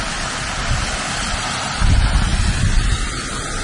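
Wind buffeting the microphone, a low rumble that grows louder about halfway through.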